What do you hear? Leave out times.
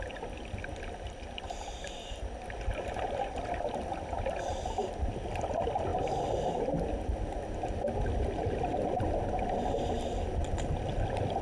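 Muffled underwater sea ambience from a submerged camera: a steady low rush and sloshing of water, dull and without highs, with faint soft ticks now and then.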